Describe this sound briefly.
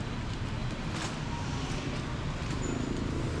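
Street traffic: cars driving past, over a steady low rumble.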